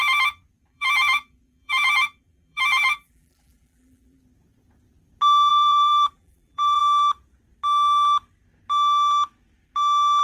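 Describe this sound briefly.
Two vehicle backup alarms beeping in turn.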